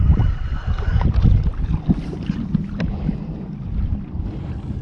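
Wind buffeting the microphone in uneven gusts, with the thin whine of a spinning reel being wound that stops about a second in; a few sharp clicks follow.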